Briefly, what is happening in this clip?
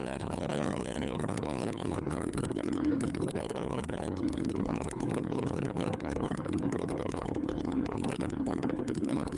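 A vehicle travelling slowly along a paved road, heard from a camera mounted on it: a steady hum with scattered knocks and rattles.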